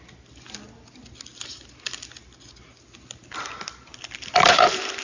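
Plastic toy packaging crinkling and tearing as hands work it open, in faint scattered crackles, with one much louder burst of crinkling about four seconds in.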